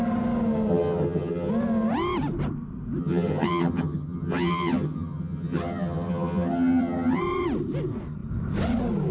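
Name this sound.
drone motors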